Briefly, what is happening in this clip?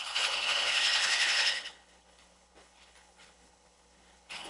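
Wood lathe turning tool cutting a dovetail tenon into the spinning end grain of a branch blank.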